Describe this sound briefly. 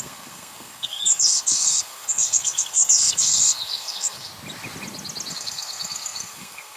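Boreal forest songbirds singing: an olive-sided flycatcher together with a yellow-bellied flycatcher. Faint high chips come first.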